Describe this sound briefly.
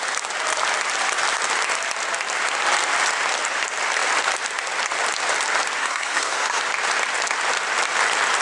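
Audience applauding steadily, breaking out suddenly as the choir's singing ends.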